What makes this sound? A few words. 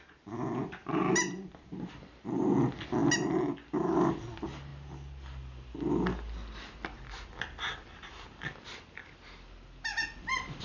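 dog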